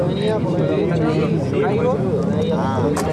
København, Denmark - Tourists bum around
Near a big lake, a group of Spanish tourists is drinking and screws around the water.
17 April 2019